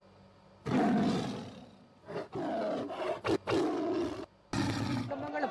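Three loud roars, each about a second long, of the kind tagged as a big cat's. They are followed near the end by a voice.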